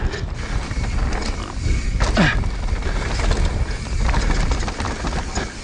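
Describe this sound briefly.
Mountain bike descending a dirt trail, heard from a camera on the bike or rider: steady wind rumble on the microphone with the tyres and bike rattling and knocking over the dirt and rocks.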